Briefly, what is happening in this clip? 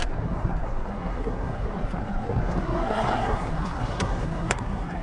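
Car driving on a road, heard from inside the cabin.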